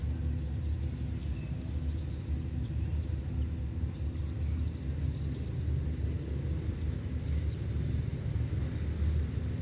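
Steady low rumble of a diesel locomotive engine, with a faint steady hum above it.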